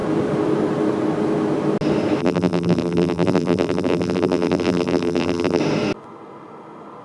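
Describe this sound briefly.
Loud, steady hum of electric trains' fans and traction equipment in a rail yard.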